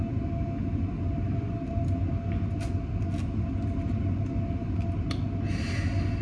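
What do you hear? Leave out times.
A steady low mechanical hum.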